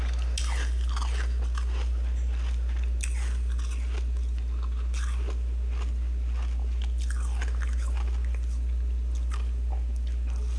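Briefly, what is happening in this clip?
Chunks of freezer frost being bitten and chewed: repeated crunching.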